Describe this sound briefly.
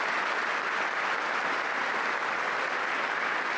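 Crowd applauding.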